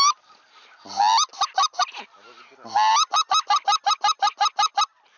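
Goose call blown close by: a rising honk, then another honk breaking into a rapid run of short clucking notes, about eight a second. It is used to call a descending goose flock in toward the decoys.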